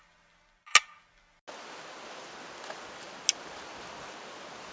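Two sharp clicks about a second apart, each with a short ring, over near silence, then from about a second and a half in a steady hiss of outdoor background noise with a couple of faint ticks.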